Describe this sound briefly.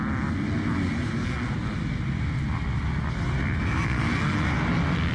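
Pack of motocross dirt bikes racing, many engines revving hard at once, with revs rising and falling as bikes pass through the corners.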